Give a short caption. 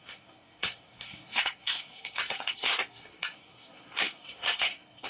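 Crinkly plastic packaging of a magazine's free slime pack being handled and opened.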